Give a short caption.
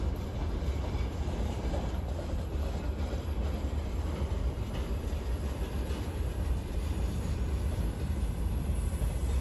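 Freight train of open gondola wagons rolling past close by: a steady, loud rumble of wheels on the rails.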